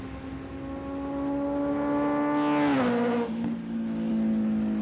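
Honda CBR650F's inline-four engine with an aftermarket exhaust passing at high revs: a steady high note that climbs slightly and grows louder as it approaches, drops in pitch about three seconds in as it goes by, and holds the lower note as it moves away.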